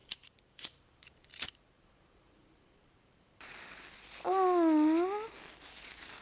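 Three sharp clicks in the first couple of seconds. Then a sparkler catches about three and a half seconds in and fizzes with a steady hiss. Over it, a voice gives one long wordless call that dips and rises in pitch.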